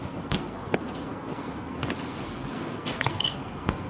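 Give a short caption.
BMX bikes rolling over concrete, with irregular sharp knocks and clicks from the bikes bumping and rattling, over a steady background of street traffic noise.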